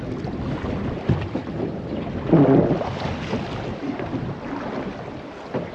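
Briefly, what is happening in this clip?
Wind buffeting the microphone over water lapping at the hull of a small boat on a choppy sea.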